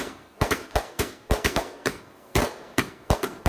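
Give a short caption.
Zeus Quantum 1.4G firework cake firing as a finale barrage.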